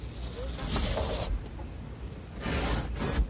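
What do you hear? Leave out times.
Zippers on the canvas window covers of a pop-up truck camper being pulled open in three quick strokes, with the fabric flaps rustling as they are peeled down.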